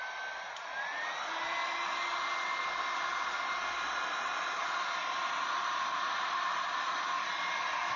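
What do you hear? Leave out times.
Electric heat gun running, blowing hot air over wet resin.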